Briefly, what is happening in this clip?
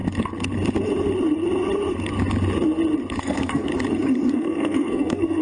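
A trail bike's motor running hard along a rough single track. Its pitch rises and falls as the throttle and speed change, over constant rattling and knocks from the bike bouncing across the ground.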